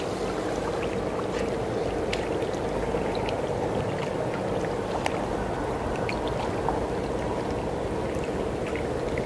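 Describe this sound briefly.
Small waves lapping steadily on a stony reservoir shore, a faint even wash with scattered light ticks.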